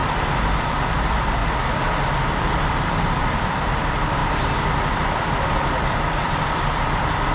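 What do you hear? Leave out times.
Steady low hum of an idling coach bus's diesel engine.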